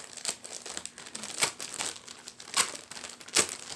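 Packaging crinkling as a newly delivered item is unwrapped by hand, in irregular crackles with a few louder ones near the middle and end.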